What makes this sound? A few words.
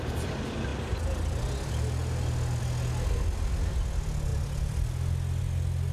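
car engine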